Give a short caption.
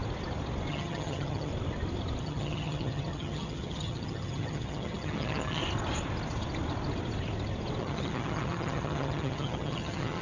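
White noise: a steady, even rushing hiss.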